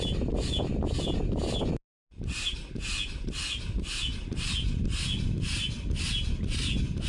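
Foot pump inflating an inflatable dinghy through a hose: a steady run of squeaky, hissing strokes, about two and a half a second, broken by two short silences.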